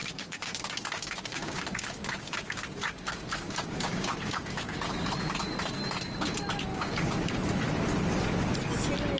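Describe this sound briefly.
Airliner cabin during the landing roll.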